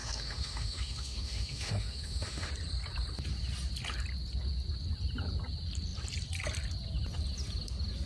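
Water trickling, with several short splashes or knocks, over a steady high chirring of insects.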